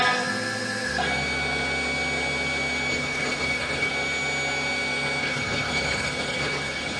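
6090 CNC router engraving a wooden board: the spindle and the gantry's stepper motors run with a steady whine. The pattern of tones changes about half a second in and again near the end, as the machine's movement changes.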